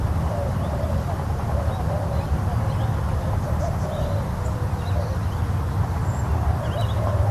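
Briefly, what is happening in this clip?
Outdoor ambience: a steady low rumble with a faint wavering murmur and scattered faint, short bird chirps.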